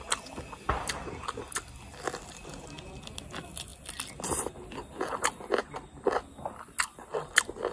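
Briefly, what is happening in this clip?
A person chewing and eating mutton curry with rice by hand.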